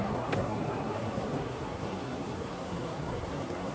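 Steady drone of a car on the move, heard from inside the cabin: engine and tyre rumble under a noisy hiss.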